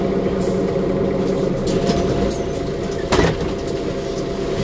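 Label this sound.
bus engine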